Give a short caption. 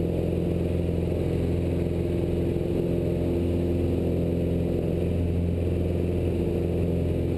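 Piston engine and propeller of a single-engine high-wing light aircraft droning steadily in flight, heard from inside the cockpit.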